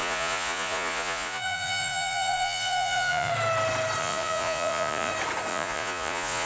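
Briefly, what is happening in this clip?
Trains passing at speed, with a dense rumble and clatter of wheels on rails. Diesel locomotive horns sound several times, most blasts dropping in pitch as they pass.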